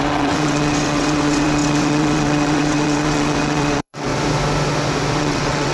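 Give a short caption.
Steady low hum of casting-workshop machinery.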